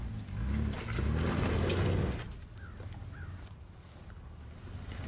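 Toyota Land Cruiser 80 series' gas inline-six revving hard in repeated surges, each one rising and falling in pitch, as it climbs a steep rocky ledge under load. About two seconds in, the revs drop and it runs more quietly.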